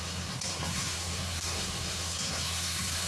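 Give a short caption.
A spatula stirs and scrapes green peas and meat in a stainless steel wok, with sharp clicks and scrapes against the pan over a light frying sizzle.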